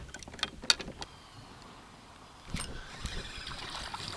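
Spinning reel being cranked, a fluctuating whirr that starts about two-thirds of the way in, after a few light clicks of handling the rod and lure.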